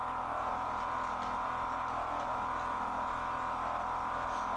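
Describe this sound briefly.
Sparkel beverage carbonator running its carbonation cycle: the agitator motor hums steadily as it keeps the water moving in the mixing bucket so the carbon dioxide reaction keeps going.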